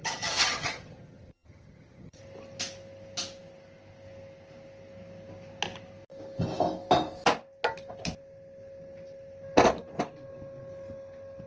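Scattered knocks and clinks from handling a metal cooking pot and pressure cooker, several of them close together in the latter half, over a steady hum.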